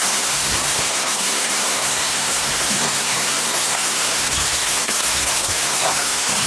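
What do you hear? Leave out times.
Waterfall pouring into a rocky plunge pool: a steady, even rushing hiss that does not change.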